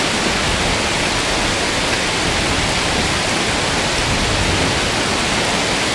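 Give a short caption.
Steady rainfall: an even hiss of rain.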